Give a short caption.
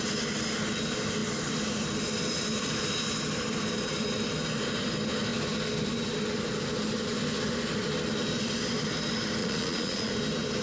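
Saab 340's General Electric CT7 turboprop engine running steadily at ground idle, a continuous drone with a high turbine whine over it.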